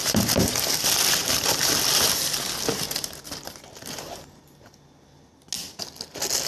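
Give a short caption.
Clear plastic wrapping crinkling and rustling as it is crumpled in the hands, with sharp crackles.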